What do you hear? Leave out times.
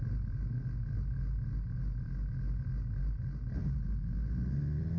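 BMW S1000RR inline-four with Akrapovic exhaust, heard from on board the bike.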